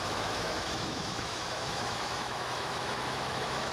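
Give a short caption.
Engine of a classic open-top double-decker bus running steadily on the move, with a constant rush of wind across the open upper deck.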